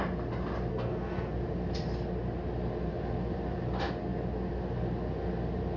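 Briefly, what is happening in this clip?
Steady drone of workshop machinery running beside a CNC router, with scattered light clicks and knocks as hands work at the machine table.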